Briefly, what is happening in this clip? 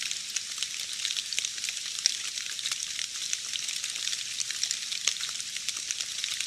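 Steady rain falling into a puddle: an even, dense patter of many small drops, mostly high-pitched, with little low sound beneath.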